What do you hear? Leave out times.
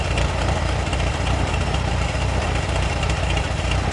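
Antique 1930s car engine idling steadily, a low even running sound with no revving or change in speed.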